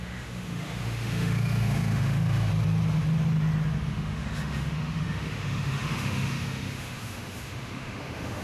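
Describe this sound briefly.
A motor vehicle passing on a nearby road.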